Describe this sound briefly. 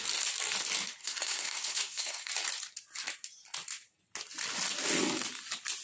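Thin plastic wrapping and a plastic mailer bag crinkling and rustling in uneven bursts with short pauses, as a packaged plastic broom is handled and unwrapped.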